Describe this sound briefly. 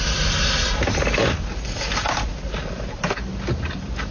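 A person biting into and chewing a crispy fried chicken sandwich, the breading crunching between quieter wet chewing.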